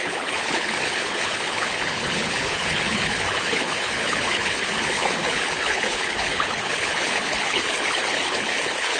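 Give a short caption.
Mountain valley stream flowing over rocks, a steady, even babble of running water.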